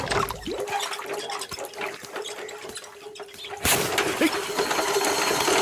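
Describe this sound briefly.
Water sloshing in a well as a metal pot on a rope is worked in it, with a steady squeak from the well's pulley.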